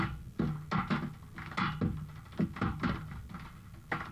Punnetts Town, UK - Rain Drops Corrugated Iron Sheet
Following misty drizzly morning recorded rain drops falling onto abandoned corrugated iron sheet under hedge (also light rain and eerie sound of plane passing). Tascam DR-05 with homemade contact microphone.
Heathfield, UK, 1 January 2017, 13:10